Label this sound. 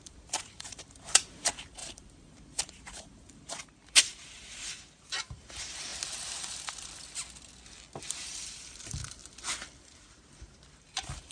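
slime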